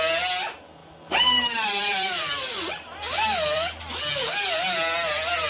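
Pneumatic cut-off tool with a thin abrasive disc cutting sheet steel, a whine in four bursts with short breaks between them. The pitch sags and wavers as the disc bites into the metal.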